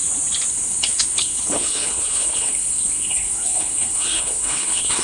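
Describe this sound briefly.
A steady, high-pitched chorus of insects buzzing throughout.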